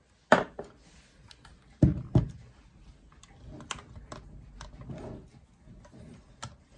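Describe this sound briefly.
Clicks, knocks and rubbing from hands handling a Mamiya C330 Pro twin-lens reflex camera.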